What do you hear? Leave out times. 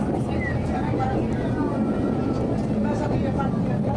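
Diesel railcar running along metre-gauge track, heard from the front cab: a steady engine drone under the rumble of the wheels on the rails, with a few faint clicks from the track.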